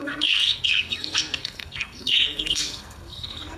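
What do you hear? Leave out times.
A flock of budgerigars chattering.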